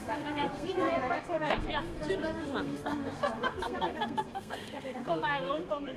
la brocante de hal / Hal flea market / World listening day
Halle, Belgium